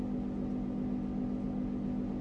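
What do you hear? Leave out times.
A steady low mechanical hum that does not change, with no distinct knocks or clicks.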